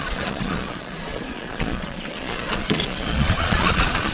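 Radio-controlled rock crawler with the camera on board, driving over rock and pine litter. Its drivetrain is running and its tyres scrabble and crackle over twigs, loudest about three and a half to four seconds in.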